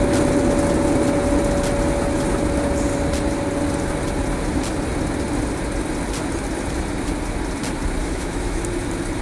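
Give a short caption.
Jet engine and cabin rumble inside a Boeing 787-8 Dreamliner on the ground, with a steady hum.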